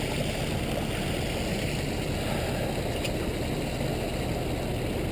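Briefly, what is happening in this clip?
Fish-stocking tank truck running steadily, a low mechanical rumble, with the water in its aerated tank churning.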